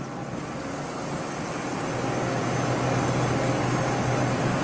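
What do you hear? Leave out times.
Shop machinery running.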